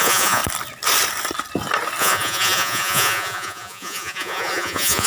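Dry leaf litter and brush rustling and crunching as people move through forest undergrowth, with two sharp clicks or snaps, about half a second in and again near the end.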